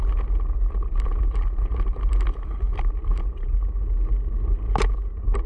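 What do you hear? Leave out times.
Mountain bike riding over a rocky gravel trail, heard from a camera on the bike or rider: steady wind rumble on the microphone, a constant rattle and crunch from tyres on loose stones, and scattered sharp knocks as the bike hits rocks.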